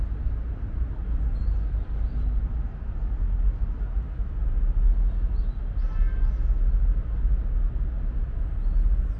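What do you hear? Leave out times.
Outdoor ambience.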